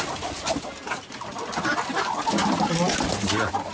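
A Muscovy duck being grabbed by hand among poultry: scuffling and short clattering knocks, with low cooing bird calls in the second half.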